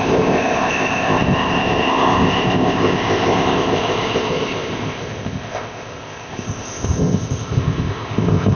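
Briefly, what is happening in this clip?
Electric motor whine and wheel-on-rail noise from Melbourne HCMT electric metro trains.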